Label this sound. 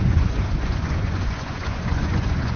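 brass band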